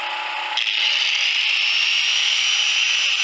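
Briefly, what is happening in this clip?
Electric angle grinder working steel flat bar.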